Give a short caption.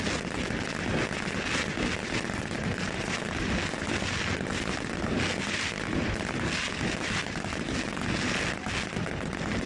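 Aerial fireworks display: a dense, unbroken run of shell bursts and crackle, with many bangs overlapping and no pause.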